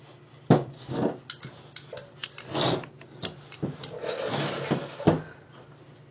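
A cardboard firework tube handled on a workbench: a sharp knock about half a second in, then rubbing and scraping of the cardboard, with another sharp knock near the end.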